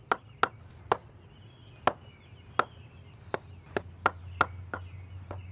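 A cricket bat being knocked in with a wooden bat mallet, the mallet striking the willow face of the blade to condition it: a run of sharp wooden knocks at an uneven pace, roughly two a second. A low steady hum rises underneath from about three and a half seconds in.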